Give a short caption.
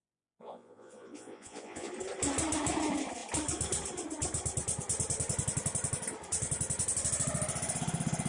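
Riding mower's small engine.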